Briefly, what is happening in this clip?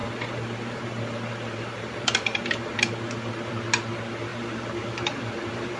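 Scattered light clicks and taps as kittens play and paw on a fabric bag with straps and a buckle.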